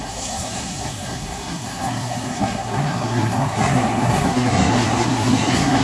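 A vintage electric tram rolling past on street rails, a low rumbling that grows louder about halfway through as it comes close.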